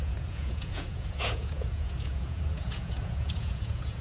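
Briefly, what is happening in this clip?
Forest insects trilling steadily at a high pitch over a low rumble, with a few faint clicks.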